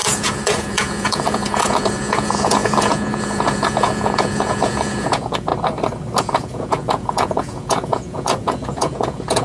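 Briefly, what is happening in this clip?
A wrench working the hydraulic line fittings at the master cylinder: a string of irregular metallic clicks and taps.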